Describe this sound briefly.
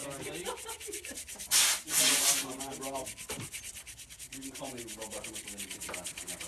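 A toothbrush scrubbing the solder side of a PS4 power-supply circuit board in quick, even back-and-forth strokes.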